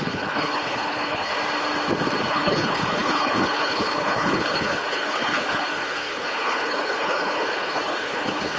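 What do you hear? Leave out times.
Boeing 747's four jet engines running at low taxi power, a steady jet whine with several high tones.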